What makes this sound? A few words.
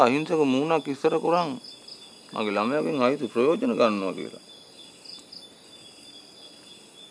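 insects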